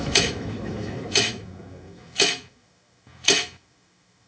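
Clock ticking, sharp single ticks about once a second. The faint background fades away partway through, and after the fourth tick the ticking stops.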